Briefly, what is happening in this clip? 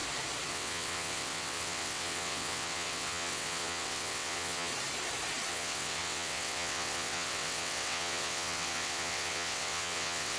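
Steady, even hiss, strongest in the high range, with no distinct events.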